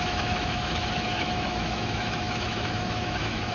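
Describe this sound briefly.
Ballast regulator running and working the track ballast.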